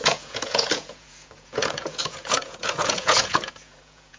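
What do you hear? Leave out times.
Toy packaging being opened by hand: the cardboard box and clear plastic tray rattle, click and crackle in a rapid, uneven run.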